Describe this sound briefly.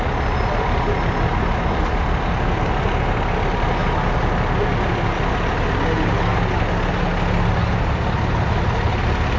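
Heavy fire rescue truck's engine running with a steady low rumble as the truck rolls slowly past at parade pace.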